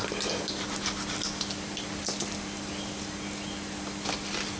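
Filleting knife cutting along a red cod's backbone on a wooden board: irregular small clicks and scrapes as the blade works against the bones, thickest in the first couple of seconds, over a steady low hum.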